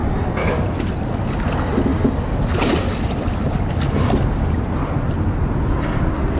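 Wind buffeting the microphone, with a few bursts of splashing as a hooked leopard shark thrashes at the surface beside the boat; the biggest splash comes about two and a half seconds in.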